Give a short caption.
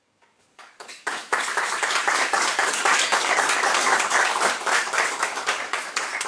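A small audience applauding.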